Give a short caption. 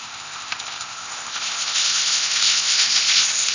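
An SUV driving past on a wet road.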